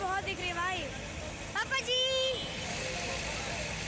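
Several people's voices talking and calling out, with one loud high-pitched call about two seconds in, over a steady low rumble.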